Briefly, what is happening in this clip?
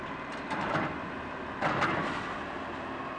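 Autocar ACX garbage truck with a DaDee Scorpion side-loader body, its engine running as it drives up and pulls alongside the carts.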